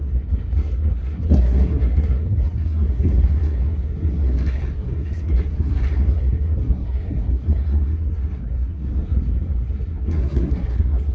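Passenger train coach running along the track, heard from inside: a steady, loud low rumble of wheels on rails, with a few brief louder surges.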